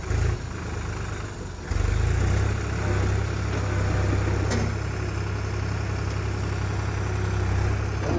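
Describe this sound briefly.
Swaraj tractor diesel engines running under load, surging and easing off in turns.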